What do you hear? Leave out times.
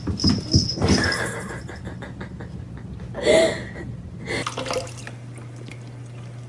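Kitchen faucet running a thin stream into a stainless steel sink.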